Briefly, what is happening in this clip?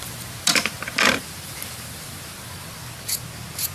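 Kitchen knife peeling a raw potato in a quick run of short, light scraping strokes, with a few sharp knocks of things being handled on the plate and table.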